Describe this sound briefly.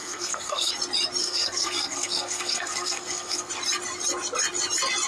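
A wire whisk stirring yogurt in an aluminium pot, a quick, faint run of clicks and scrapes as the wires brush the metal. The yogurt is being stirred without pause as it heats toward the boil.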